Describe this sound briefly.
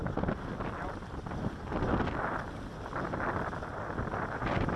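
Wind buffeting the microphone in gusts, rising and falling.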